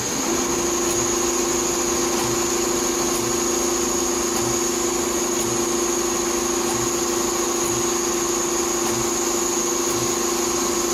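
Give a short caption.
Four-head computerized leather pattern sewing machine running steadily as it stitches car-interior panels, with a constant hum and a high whine.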